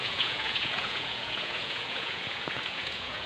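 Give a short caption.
Steady hiss of pattering, splashing water that slowly grows fainter, with a few faint ticks.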